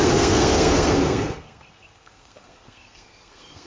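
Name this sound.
balloon burner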